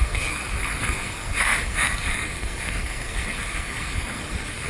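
Wind buffeting the camera's microphone: an uneven low rumble that comes and goes in gusts, with a brief hiss about one and a half seconds in.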